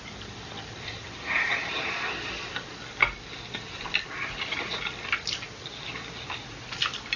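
A person chewing french fries close to the microphone, with scattered short mouth clicks and smacks.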